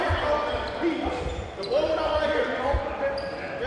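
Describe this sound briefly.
Gym sounds of a basketball game: voices of players and spectators in an echoing hall, with a basketball bouncing on the hardwood floor in scattered thumps.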